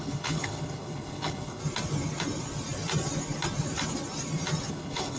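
A computer mouse button clicked over and over: a string of sharp, dry clicks about every half second, the first one the loudest.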